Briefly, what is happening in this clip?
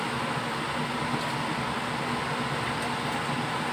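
A blower running with a steady whooshing drone and a low hum throughout.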